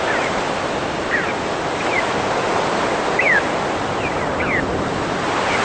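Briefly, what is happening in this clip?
Small waves washing and hissing up a sandy beach.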